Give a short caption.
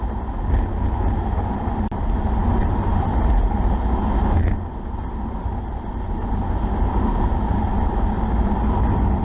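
Wind rushing over a bike-mounted camera's microphone during a fast bicycle descent, with steady tyre rumble on the tarmac.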